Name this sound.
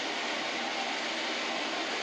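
film soundtrack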